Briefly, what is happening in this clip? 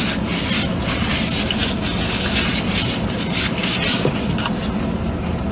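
Person chewing mouthfuls of a fried chicken sandwich, with faint crinkles of paper wrapper and napkin, over a steady low hum inside a vehicle cabin.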